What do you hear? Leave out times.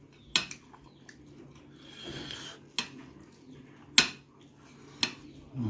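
A person eating chicken feet with his hands, close to the microphone: scattered sharp smacks and crunches of chewing and biting.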